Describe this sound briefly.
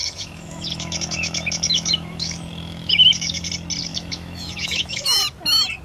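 Thrush calling in short, repeated chirps and harsh squawks, a bird caught in a mist net.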